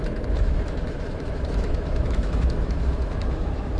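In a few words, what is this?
bus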